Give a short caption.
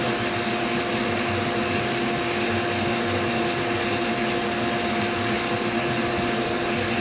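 CNC milling machine cutting a contour pass under coolant from a nozzle ring: a steady hiss with a steady tone running through it.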